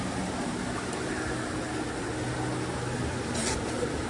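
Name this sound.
water park ambience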